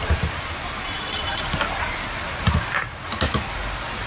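Computer keyboard key presses and clicks, about ten of them at irregular intervals, over a faint steady hiss.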